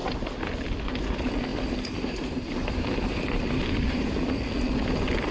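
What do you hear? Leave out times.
Mountain bike riding a dirt singletrack: tyres rolling over the trail and the bike rattling over bumps.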